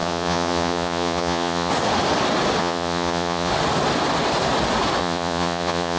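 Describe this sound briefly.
Rushing water of a waterfall and the shallow creek below it, tumbling over rocks, as a steady, even roar.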